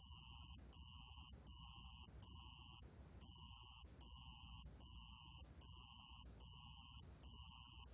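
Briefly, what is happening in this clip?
A 모래방울벌레 cricket singing at 28 °C.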